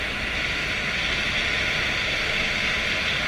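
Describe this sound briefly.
Honda CRF250L's single-cylinder four-stroke engine running at steady trail speed under a constant rush of wind over a helmet-mounted camera microphone.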